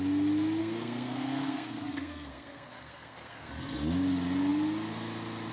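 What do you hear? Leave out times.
Off-road 4x4's engine revving under load in mud.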